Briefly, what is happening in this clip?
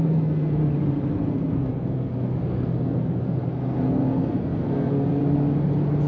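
Mazda MX-5 ND1's four-cylinder engine heard from inside the cabin at track pace, its note rising through the revs and dropping back at each gearshift or lift.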